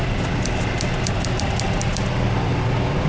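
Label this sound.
motor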